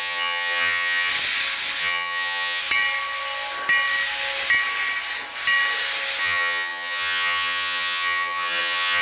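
Sierra Railway No. 3, a 4-6-0 steam locomotive, hissing steam as it moves slowly past, with a beat a little more than once a second. Each beat carries a short high tone over the steady hiss.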